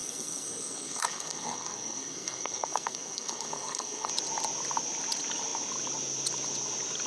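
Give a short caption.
Steady high-pitched drone of summer insects.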